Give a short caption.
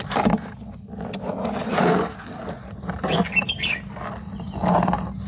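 Mud crab's legs and claws scraping and clicking against a wet plastic basin as it is handled, over a steady low hum.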